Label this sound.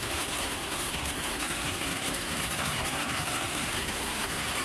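thunder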